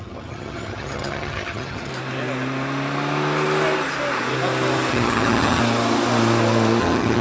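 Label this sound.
car engine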